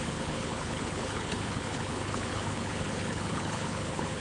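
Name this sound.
stream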